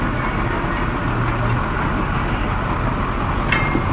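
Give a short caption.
Car engine running at low speed with road and wind noise, a steady low hum under an even rush.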